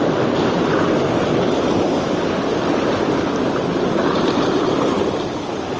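Sea surf washing steadily against a rocky shore ledge, easing slightly near the end.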